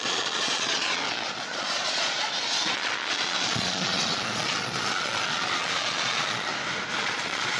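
Several ground fountain fireworks (anar, 'paus') spraying sparks with a loud, continuous hissing rush. A sharp crack comes about two and a half seconds in.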